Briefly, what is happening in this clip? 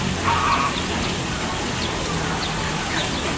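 Steady hiss of running water.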